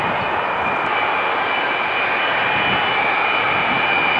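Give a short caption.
A Douglas DC-8's four CFM56 turbofan engines run at low taxi thrust, giving a steady jet roar with a high fan whine.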